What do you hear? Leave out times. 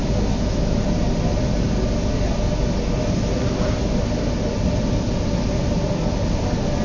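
Kochi Metro train running steadily on an elevated viaduct, heard inside the car: a constant low rumble of wheels on rail with a steady hum, and a few faint ticks.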